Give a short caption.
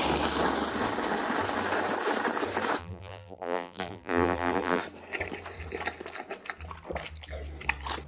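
A person slurping ramen noodles off chopsticks in four long sucking pulls.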